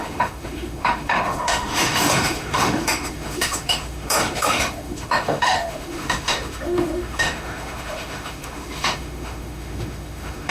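Dishes and cutlery clinking and clattering in a sink as they are washed by hand. The clinks come irregularly, busiest in the first half, then thin out to a few scattered knocks.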